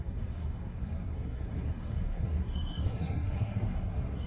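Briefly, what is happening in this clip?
Cabin sound of a Hyundai New Super Aero City city bus under way: its CNG engine and the road rumble run steadily.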